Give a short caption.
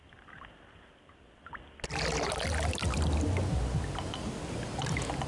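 Water lapping and sloshing against the bank, with a low rumble and scattered small clicks.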